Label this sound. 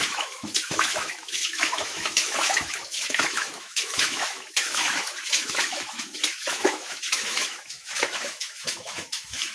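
footsteps in water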